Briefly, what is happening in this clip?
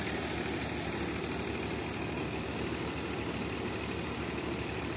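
Threshing machine driven by a Mahindra diesel tractor, running steadily under load as dry crop is fed into it. The engine's running and the machine's drum noise blend into one loud, even sound.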